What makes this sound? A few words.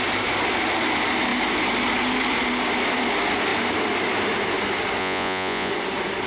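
train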